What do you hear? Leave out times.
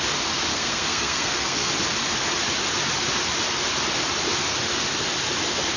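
Small waterfall and rocky stream rushing over boulders.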